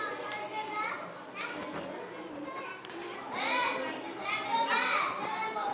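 Children's voices chattering and calling out, growing louder about halfway through.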